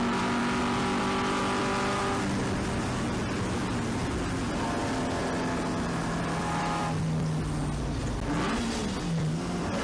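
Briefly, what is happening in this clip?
Classic racing saloon's 2-litre four-cylinder engine under hard acceleration, heard from inside the car. The revs drop off at gear changes.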